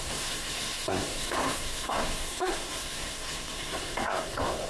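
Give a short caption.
Shredded chicken, shrimp and onion sizzling in a wok with soy sauce and pepper as a wooden spatula stirs and scrapes them, in frequent short strokes against the pan.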